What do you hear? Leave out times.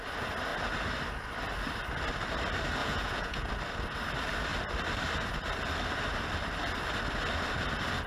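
Wind rushing over the microphone of a moving motorcycle, with the engine and road noise underneath.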